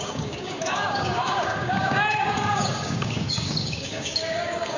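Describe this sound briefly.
A basketball game on an indoor court: the ball bouncing on the wooden floor amid overlapping voices of players and onlookers calling out, with no clear words.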